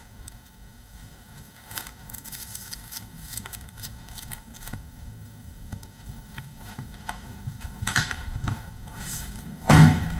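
A plastic-wrapped pack of archival negative sleeve sheets handled and turned over, the plastic rustling and crinkling in short bursts, with one loud thud near the end as the pack is set down.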